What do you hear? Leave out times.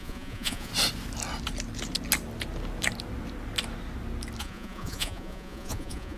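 A man chewing a mouthful of peeled hard-boiled egg.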